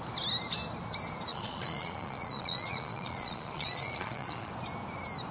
Killdear and Red-winged Blackbirds chirping
Killdears and Red-winged Blackbirds sing and chirp / chatter on the early spring evening. City noise in BG.
ambiance, bird, birds, birdsong, chirping, field-recording, nature, singing, songs